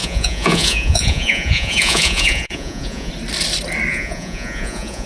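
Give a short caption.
Raw rice poured from a glass bowl into boiling jaggery water in an iron kadhai.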